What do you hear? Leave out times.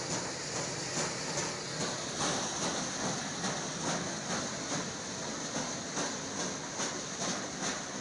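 Conveyor-fed corn sheller running loud while threshing cobs.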